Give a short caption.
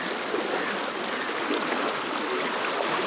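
Shalmala river water running steadily over its rocky bed: a continuous, even stream sound.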